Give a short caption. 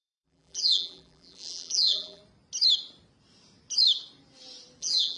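Juvenile white-eyes (kecial kuning) calling their parents.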